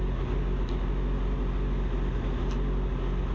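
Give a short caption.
Ski-Doo Summit snowmobile's two-stroke engine running steadily at idle.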